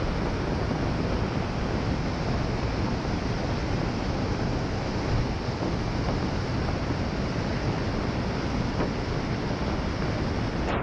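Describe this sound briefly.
Steady wind buffeting the camera microphone as a loud, rumbling rush.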